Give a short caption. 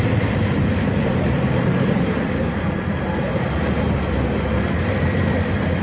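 Scania K250 UB city bus's rear-mounted five-cylinder Scania DC09 diesel engine running steadily, heard from inside the passenger cabin.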